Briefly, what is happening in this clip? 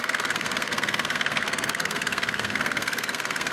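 Single-cylinder diesel engine of a two-wheel walking tractor running steadily under load as it drags a rice-laden trailer through mud.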